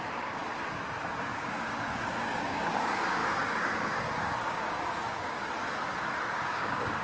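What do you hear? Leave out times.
Road traffic going by.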